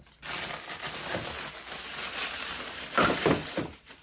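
Plastic packaging rustling as it is handled, with a louder rustle about three seconds in.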